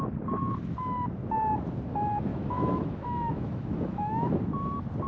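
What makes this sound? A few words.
variometer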